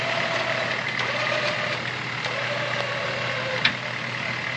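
Off-road vehicle winch motor whining steadily as it pulls a loaded truck out under heavy load, over an idling engine. A short click comes about four seconds in.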